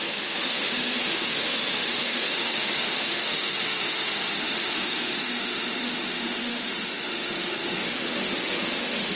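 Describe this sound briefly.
Freight train of truck semitrailers on pocket wagons rolling past, a steady rumble and clatter of wheels on the rails, loudest early on the pass.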